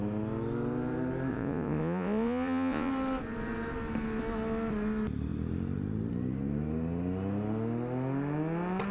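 Triumph Street Triple's three-cylinder engine accelerating through the revs, its pitch climbing for a few seconds and then holding. About five seconds in, a second climb begins that rises higher and falls quickly near the end, with a short sharp click just before the fall.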